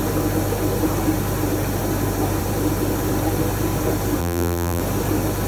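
Steady bubbling of aquarium aeration in water over a low, even hum of fishroom equipment.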